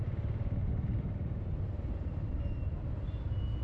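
Steady low rumble of a road vehicle on the move, heard from on board.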